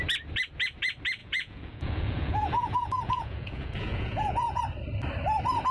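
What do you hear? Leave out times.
Caged male Asian koel (tuwu) calling.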